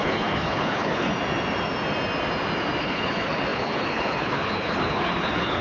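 Jet engine noise: a steady rushing sound with a high whine that slowly falls in pitch.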